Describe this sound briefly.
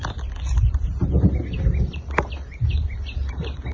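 Small birds chirping in a quick series of short, falling calls over a low rumble.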